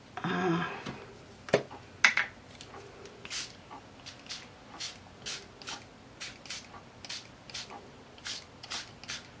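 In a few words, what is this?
spray bottle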